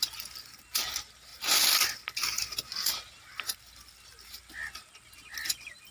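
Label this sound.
rustling leaves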